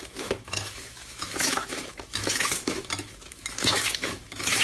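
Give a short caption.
Thick slime squeezed and kneaded by hand, a dense run of sticky crackles and pops from trapped air.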